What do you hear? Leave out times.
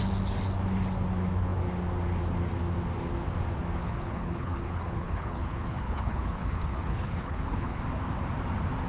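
Steady low rumble of wind on the microphone.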